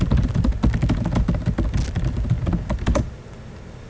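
Fast typing on a computer keyboard: a quick run of keystroke clicks for about three seconds, then it stops.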